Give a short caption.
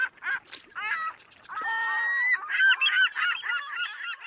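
A short burst of rushing noise.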